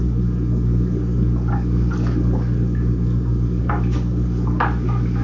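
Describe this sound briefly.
Home aquarium's water trickling and dripping over a steady low hum from its running pump or filter.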